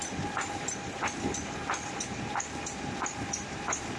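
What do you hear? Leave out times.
Semi-automatic paper bag making machine running.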